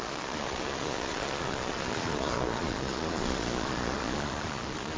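Waves washing against a rocky shore mixed with wind on the microphone: a steady rushing noise that swells a little midway.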